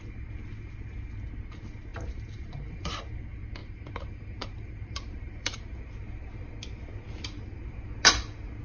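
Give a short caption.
Wooden spoon scraping and knocking against a nonstick frying pan as a block of rice stick noodles is broken up and tossed with the vegetables and chicken. It gives a scattering of sharp clicks and knocks.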